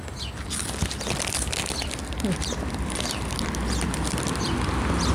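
Chewing crunchy Cheetos close to the microphone: a quick run of crisp crunches, densest in the middle, over a steady low rumble.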